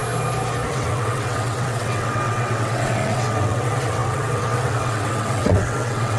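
YONNDER E1 cordless stick vacuum running steadily on carpet with its LED floor brush, a constant motor hum and whine. A single short knock about five seconds in.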